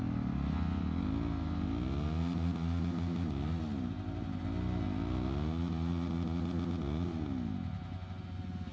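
Sport motorcycle engines revved at a standstill. The pitch rises and falls again and again, then settles back toward a steady idle near the end.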